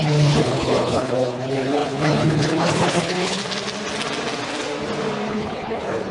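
Race car engine at full racing load: the revs fall steeply at the start, hold low, then climb again about one and a half seconds in, with further rises and drops through the gears before the engine fades near the end.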